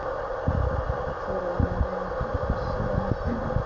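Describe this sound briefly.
Steady background hum with scattered, irregular low thumps.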